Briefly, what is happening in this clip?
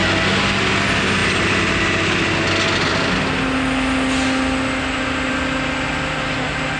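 Diesel engine of a Kirow rail crane running steadily at a track-laying worksite.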